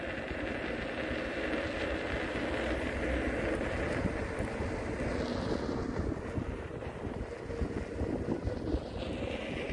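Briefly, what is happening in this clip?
Wind buffeting the microphone over steady street traffic noise.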